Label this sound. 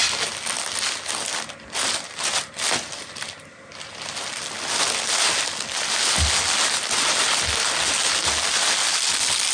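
crinkle material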